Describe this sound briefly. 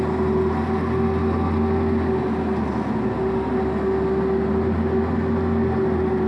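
Zamboni 552 electric ice resurfacer running across the ice: a steady whine over a low hum.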